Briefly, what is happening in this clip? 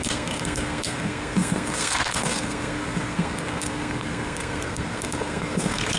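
Sheets of paper and a note card being handled and shifted on a desk.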